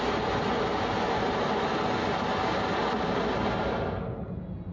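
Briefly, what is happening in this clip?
Atlas Colour Koti (anar), a ground fountain firework, burning.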